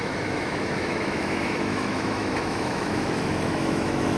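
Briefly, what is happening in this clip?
Snowmobile engines running close by, passing with their pitch rising and falling, over a steady noisy background.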